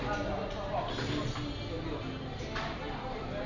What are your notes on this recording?
Walking through the market, Walking in a small alley, Traditional small market